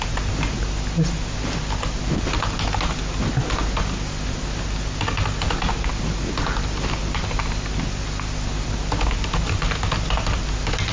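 Typing on a computer keyboard: faint key clicks in short runs with brief pauses between them.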